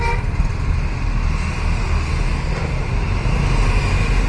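Busy road traffic of cars and motorcycles passing close by, a steady low rumble of engines and tyres. A short horn beep sounds about a quarter second in.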